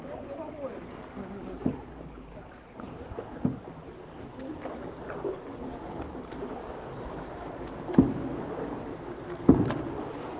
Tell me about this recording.
Paddeling with a canoo in Hamburg